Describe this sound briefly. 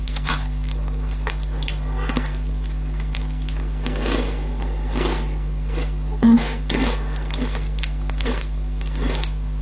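Crunchy chocolate-filled biscuit bitten and chewed close to the microphone, with crackles from its foil wrapper in the hand.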